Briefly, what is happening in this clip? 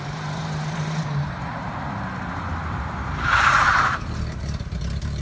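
A car approaching and passing close, its engine humming and getting louder as it nears.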